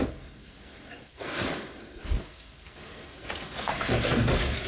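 Wooden door being knocked on and handled: a few soft knocks and rustles, then one loud bang near the end.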